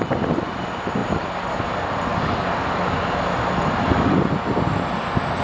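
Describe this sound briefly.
Steady vehicle rumble and hiss, an even wash of engine and traffic noise, with some wind buffeting the microphone.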